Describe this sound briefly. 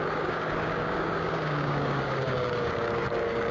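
Vintage West Bend two-stroke single-cylinder kart engine running hard, heard onboard the kart.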